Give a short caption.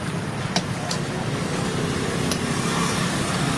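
Steady roadside traffic noise with a motor vehicle's engine running, and a few light clinks of serving spoons on steel pots and plates.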